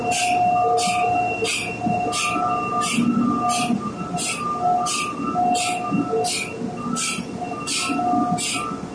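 Machinery running in a ship's pump and machinery space: a steady hum with whining tones that come and go. Over it, a regular hiss repeats about one and a half times a second.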